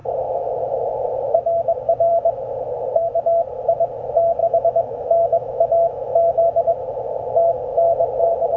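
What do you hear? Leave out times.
CFT1 CW transceiver's speaker playing received Morse code: a single tone keyed on and off over a narrow band of receiver hiss.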